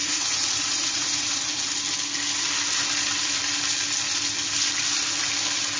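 Churro dough sticks frying in hot oil in a pan: a steady sizzle. A faint steady hum runs underneath, and there is a short click near the end.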